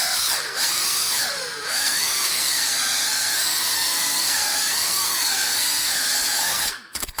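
FPV quadcopter's brushless motors and propellers whining, the pitch swinging up and down with the throttle. About six and a half seconds in, a rapid series of sharp knocks, and the motor sound cuts off.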